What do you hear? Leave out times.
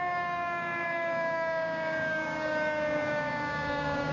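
Fire truck siren.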